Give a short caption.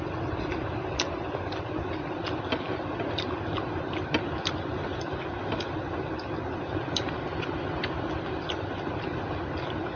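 Eating by hand: fingers mixing rice and chicken curry on a steel plate and chewing make irregular small clicks and smacks, over a steady low hum.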